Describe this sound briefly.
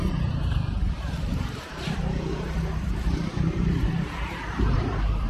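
Street traffic.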